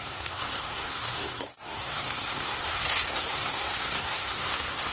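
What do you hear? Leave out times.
Onions, tomatoes and green chilies sizzling as they fry in a stainless steel pot while a wooden spatula turns them.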